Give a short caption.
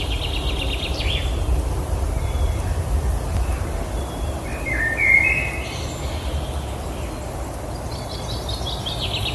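Wild songbirds singing in the forest.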